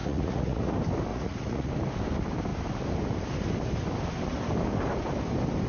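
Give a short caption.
Ocean surf breaking and washing up a sandy beach, with heavy wind noise on the microphone.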